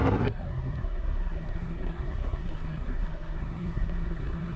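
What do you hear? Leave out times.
A vehicle running with a steady low engine hum.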